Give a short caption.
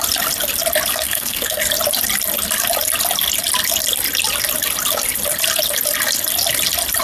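Aquarium water trickling and bubbling steadily, with a constant patter of small splashes.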